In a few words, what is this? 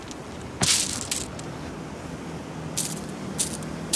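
footsteps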